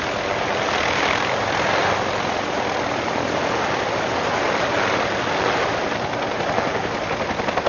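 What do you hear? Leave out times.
Rotor beat and turbine noise of a close formation of UH-1J and AH-1S Cobra helicopters flying low overhead, with their two-bladed main rotors chopping.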